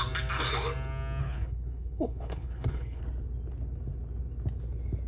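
Mattel D-Rex robotic dinosaur toy giving a drawn-out, low animal-like call from its speaker for a little under two seconds, followed by a few sharp clicks.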